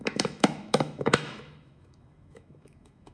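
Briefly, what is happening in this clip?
Thin plastic bottle of glittery liquid soap squeezed as the thick soap pours out onto clear slime: a quick run of clicks and glugs.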